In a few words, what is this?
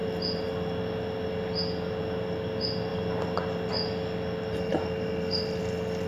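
cricket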